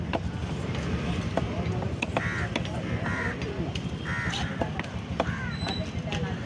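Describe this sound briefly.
Heavy cleaver chopping fish flesh on a wooden stump block, sharp knocks at an uneven pace.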